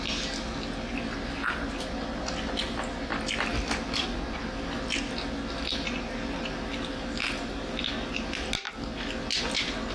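Close-up eating sounds: crunchy bites and chewing of fried chicken, with many small irregular clicks and one sharp click near the end.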